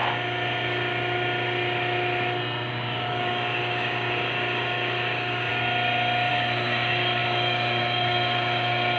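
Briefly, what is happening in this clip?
Hydraulic power unit's electric motor and pump running steadily with a constant hum.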